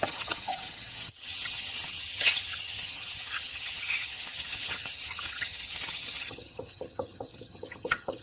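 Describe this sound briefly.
Strips of cured pork sizzling in a hot nonstick frying pan: a steady frying hiss, with scattered light clicks of a utensil stirring in the pan.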